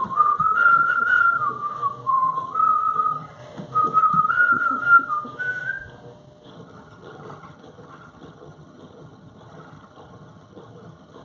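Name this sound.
whistling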